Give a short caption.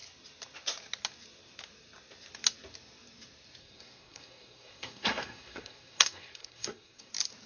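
Scattered small clicks, taps and scrapes of hands handling parts inside an opened Lenovo IdeaPad Y460 laptop.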